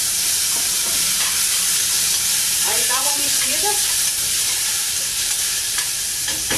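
Cooked carrot sizzling as it frys in hot lard with browned onion in a pan on a gas stove: a steady hiss that eases slightly toward the end. A spoon stirs it, with a few light knocks against the pan.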